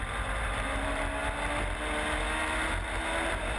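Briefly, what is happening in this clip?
Race car engine heard onboard at speed on a short oval.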